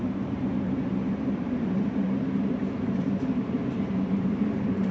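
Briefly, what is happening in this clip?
Steady low mechanical hum, unchanging, like a running fan or ventilation unit.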